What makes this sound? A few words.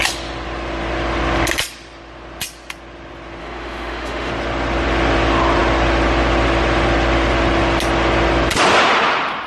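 pistol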